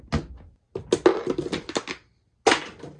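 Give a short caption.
Unboxing handling sounds: paper packaging rustling and a clear plastic wrap crinkling, with scattered light clicks and taps.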